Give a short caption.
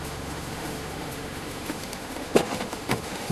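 Footsteps and a few sharp knocks and clicks of gear, heard through a body-worn camera, over a steady low background hum.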